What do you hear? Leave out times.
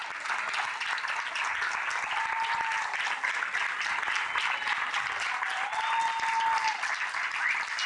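An audience in a large hall applauding steadily.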